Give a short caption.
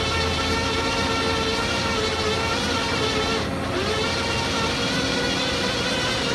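Doosan DB-130C CNC horizontal boring mill running: a steady electric whine of several layered tones from its drive motors over a low hum.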